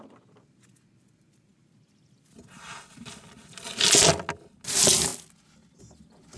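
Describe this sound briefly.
Broken stones clattering and scraping as they are handled and laid into a pit, with a few louder knocks of rock on rock.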